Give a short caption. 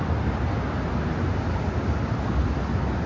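City street traffic noise: a steady rumble of road traffic.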